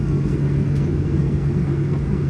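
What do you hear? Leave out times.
Cabin noise of a Boeing 737-800 taxiing with its CFM56 engines at idle: a steady low rumble with a constant hum.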